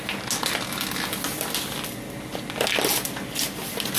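Plastic bag of dry macaroni crinkling and crackling as it is handled, in irregular bursts, with a louder crackle about three seconds in.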